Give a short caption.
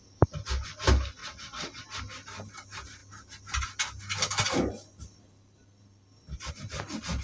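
Boiled potatoes being grated on a stainless steel box grater.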